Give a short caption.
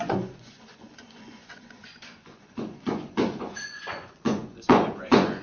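Bursts of knocking and clattering from a sewer inspection camera's head and push cable as they are pulled out of the pipe, handled and fed back in.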